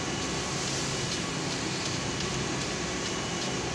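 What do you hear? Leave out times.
Adding-machine paper roll slitter rewinder giving a steady mechanical hum, with light paper rustling and faint irregular clicks as the slit paper strips are handled.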